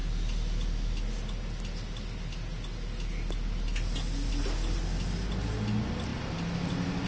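Cabin sound of a route bus's diesel engine running at low speed, a steady low rumble heard from inside the bus. The engine note rises from about four and a half seconds in as the bus pulls through a turn. A few faint clicks sound through it.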